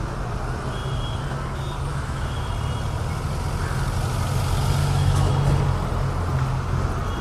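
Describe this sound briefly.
Busy road traffic, engines running in a steady rumble.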